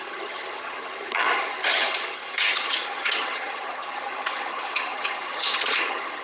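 Kitchen handling noises: irregular sharp clicks and light knocks from food on a wooden cutting board and a plastic-wrapped soba noodle packet being picked up and handled, with a quick cluster of clicks near the end before the sound cuts off abruptly.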